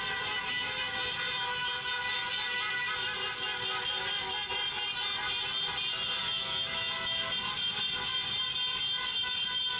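A long convoy of motor scooters and motorcycles passing, engines running, under a steady din of many horns sounding at once.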